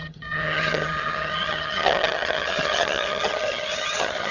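Electric drive of a 1/18-scale EazyRC Toyota LC80 RC crawler, a small motor turning plastic transmission and axle gears, whining steadily under load as it climbs a dirt slope. Scattered ticks run through it. The whine sets in about half a second in.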